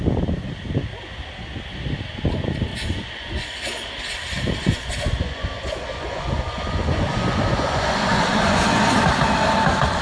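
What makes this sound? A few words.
tram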